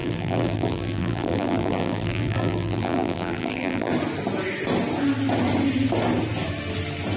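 Metal perforated ladle scraping and clinking against an aluminium kadai as boiled taro root pieces are stirred and fried in oil, with irregular knocks about once a second.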